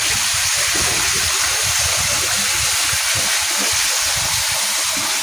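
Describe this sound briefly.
Small waterfall splashing down a rock face onto the rocks below, a steady rush of falling water.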